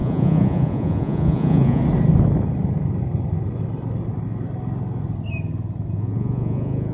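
Motor scooter engine running at low riding speed, heard from the rider's seat. It is a little louder in the first couple of seconds, then eases off. A brief high chirp is heard about five and a half seconds in.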